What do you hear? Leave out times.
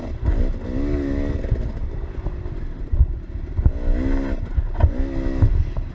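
Dirt bike engine revving up and down again and again as the rider works the throttle over rough trail, its pitch rising and falling, with low wind rumble and clatter from the bike.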